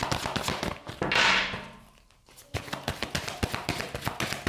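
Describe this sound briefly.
A deck of tarot cards being shuffled by hand: a rapid, continuous patter of light card clicks.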